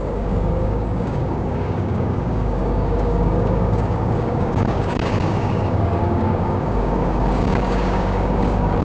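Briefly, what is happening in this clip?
Solaris Urbino 8.9LE city bus pulling away and driving on.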